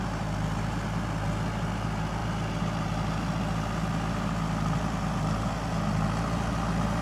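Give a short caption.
JCB 3DX backhoe loader's diesel engine running steadily as the machine works soil with its front loader bucket.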